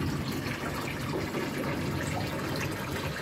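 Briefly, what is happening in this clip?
Steady trickling and bubbling of water stirred by a small submersible pump in a shallow glass basin.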